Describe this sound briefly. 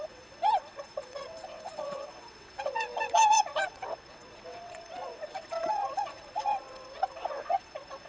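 A flock of whooper swans calling: many overlapping honking calls with no break.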